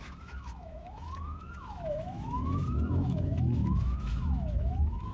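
An emergency vehicle's siren wailing: a tone that rises slowly in pitch and drops quickly, about once every second and a quarter, then settles into a held tone near the end. A low vehicle rumble grows louder through the middle as it comes closer, heard from inside a parked car.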